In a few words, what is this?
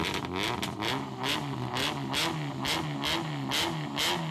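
rally car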